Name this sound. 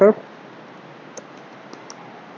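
computer keyboard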